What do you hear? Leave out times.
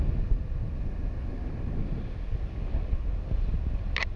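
Wind buffeting the microphone on a sailing catamaran under way at sea, a steady low rumble.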